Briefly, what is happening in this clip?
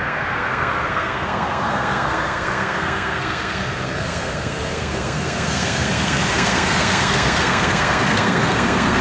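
Airbus A320 jet engines during the landing roll just after touchdown.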